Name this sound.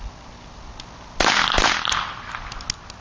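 pistol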